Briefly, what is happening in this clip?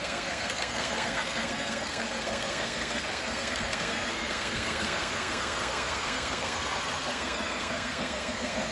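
Model train running on the layout's track: a steady rolling, whirring noise from the steam locomotive's motor and the hopper cars' wheels.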